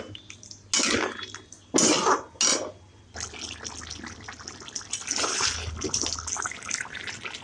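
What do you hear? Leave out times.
A spatula knocking and scraping against a frying pan while stirring potato cubes in a thick yogurt and cashew-paste sauce.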